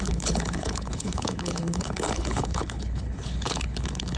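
Thin plastic wrapper crinkling and tearing as it is handled and pulled open by hand, a dense run of irregular sharp crackles, with a steady low rumble underneath.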